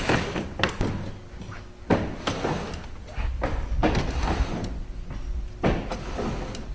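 Irregular clunks, knocks and rattles of a kayak stick-steer rig being worked: the electric outboard motor swings side to side on its mount, its steering cables and linkage clacking.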